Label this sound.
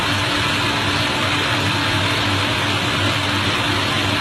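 fish cleaning machine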